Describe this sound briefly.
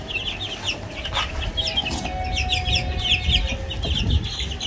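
A flock of Plymouth Rock chicks peeping continuously in rapid, high chirps.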